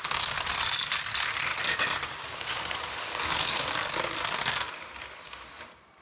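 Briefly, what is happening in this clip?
LEGO toy train running across plastic track, a rattling noise that swells and fades as it passes, several times over.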